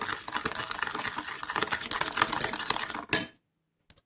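Metal utensil beating egg and sugar in a small glass bowl: rapid, continuous clicking and scraping against the glass. It ends with one sharper knock a little over three seconds in.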